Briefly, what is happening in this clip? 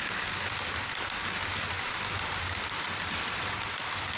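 HO-scale model trains rolling past on the layout track: a steady rattling hiss full of rapid clicks as the wheels run over the rail joints.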